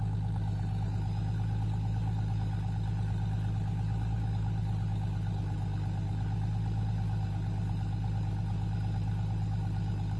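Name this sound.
car engine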